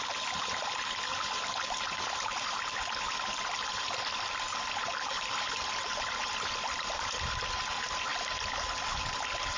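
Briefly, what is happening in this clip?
Water pouring and splashing from the hose of a miniature electric water pump onto a hard model surface. Under it the pump motor runs with a steady thin whine.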